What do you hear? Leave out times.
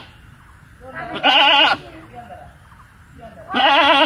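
Two goats bleating back and forth.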